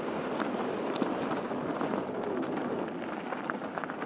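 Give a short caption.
Mountain bike rolling down a gravel track: a steady rush of tyres on loose gravel and wind on the helmet-mounted microphone, with small scattered clicks and rattles from the bike.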